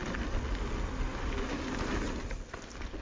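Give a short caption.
Mountain bike descending a loose slate trail: tyres crunching and skittering over the stones, with the bike clattering over rough ground and a steady low rumble on the action camera's microphone.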